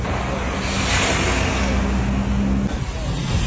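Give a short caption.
Street traffic.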